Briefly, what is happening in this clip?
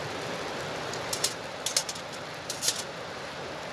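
Steady rushing hiss.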